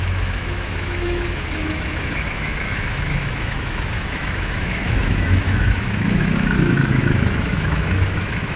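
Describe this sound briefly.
Street traffic: motor vehicles running past.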